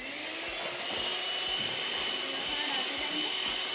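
Electric hand mixer switched on and running steadily, its motor rising to speed just after the start, with a steady high whine as the beaters churn cake batter.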